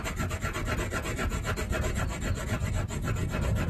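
Felt-tip marker scribbling on paper: quick, faint back-and-forth strokes, about nine a second, as a square is coloured in.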